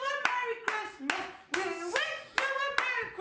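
Singing with handclaps keeping a steady beat, about two claps a second.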